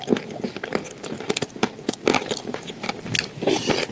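Close-up eating sounds of shortbread with chocolate-nut spread: chewing, with irregular sharp clicks and smacks of the mouth, the loudest a little over two seconds in and another at about three and a half seconds.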